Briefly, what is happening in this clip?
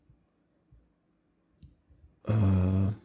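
Computer mouse clicks, faint and scattered.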